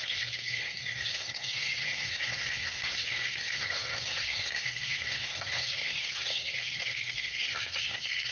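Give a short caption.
Hot oil sizzling and crackling in an aluminium kadai as it is stirred with a spatula.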